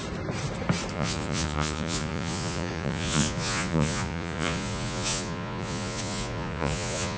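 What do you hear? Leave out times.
Plastic squeegee rubbing and swiping over vinyl wrap film on a boat hull, with irregular swishes, crackles and ticks as the film is lifted and pressed down, over a steady low hum.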